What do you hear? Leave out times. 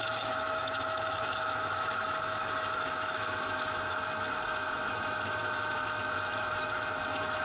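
1959 John Deere 95 combine running steadily while harvesting wheat: a constant mechanical hum with a steady whine over it.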